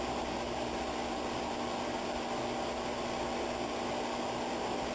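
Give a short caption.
A steady hum with hiss, like a fan or appliance running.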